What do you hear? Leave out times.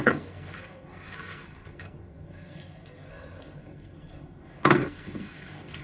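Kitchen handling sounds as fried onions are scattered by hand over rice in an aluminium pot.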